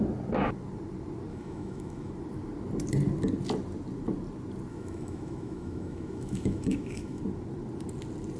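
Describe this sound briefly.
Metal wire potato masher mashing boiled eggs in a glass bowl.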